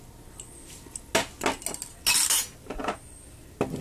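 Kitchenware being handled: a few sharp clinks and knocks of dishes and glass, with a longer clattering rattle in the middle.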